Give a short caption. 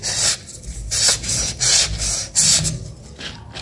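Hand-held P400 sandpaper rubbed back and forth over a small brass vase, sanded wet with soapy water: a fast, steady rasping in long runs.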